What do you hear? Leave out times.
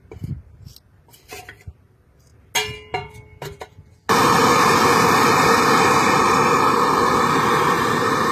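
Pieces of firewood knocking and clattering against a steel barrel stove's firebox as they are put in, with the metal ringing briefly at some knocks.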